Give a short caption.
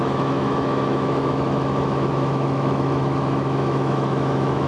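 Robinson R44 helicopter in flight, heard inside the cabin: the piston engine and rotors make a loud, steady drone with a few unchanging tones over a broad rush of noise.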